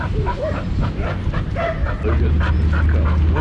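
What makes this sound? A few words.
dog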